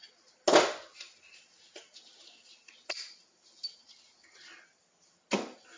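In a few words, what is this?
hand tools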